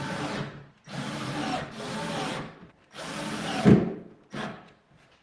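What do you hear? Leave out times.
Cordless drill-driver driving wood screws into plywood.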